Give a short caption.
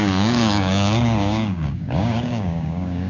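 Motocross dirt bike engines revving up and down as riders work through a rutted, muddy track. The pitch rises and falls again and again, and it dips briefly between passes.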